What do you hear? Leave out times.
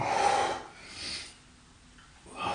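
A man's heavy breathing during a seated core exercise.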